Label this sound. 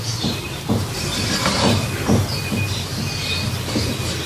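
spatula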